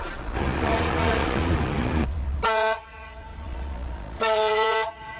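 BART legacy-fleet train's pneumatic air horn sounding two blasts, a short one about two and a half seconds in and a longer one near the end, after a stretch of the train's running rumble.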